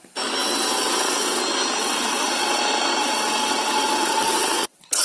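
Steady mechanical whirring noise that starts abruptly about half a second in and cuts off suddenly near the end, followed by a brief second burst.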